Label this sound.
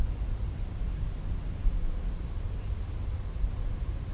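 chirping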